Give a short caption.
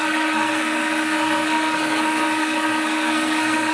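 Rikon bandsaw running steadily while resawing a timber held in a sawmill sled, the motor hum under the hiss of the blade cutting wood.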